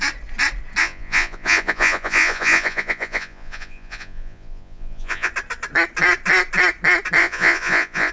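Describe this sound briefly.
Mallard-type duck quacking in three quick runs of many evenly spaced quacks.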